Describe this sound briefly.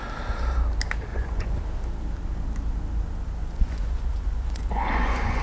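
A few faint, sparse clicks and taps of small steel parts as the two halves of a Boxford AUD lathe apron's cross-feed clutch are wiggled into place by hand, over a steady low hum.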